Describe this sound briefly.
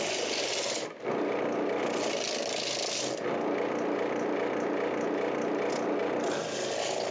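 Bench disc sander running while a sandal's sole edge is pressed against the abrasive disc, giving a rasping hiss on each pass.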